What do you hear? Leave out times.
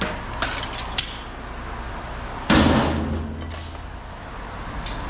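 Pieces of scrap metal tossed into a scrap bin, clinking and clanking.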